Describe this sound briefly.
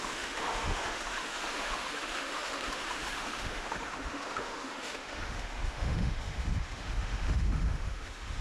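Shallow stream running over stones close by: a steady rush of water, with a few brief knocks.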